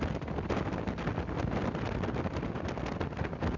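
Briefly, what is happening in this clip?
Running noise of the Humsafar Express train at speed, heard from on board: a loud, steady rush and rumble with wind buffeting the phone's microphone.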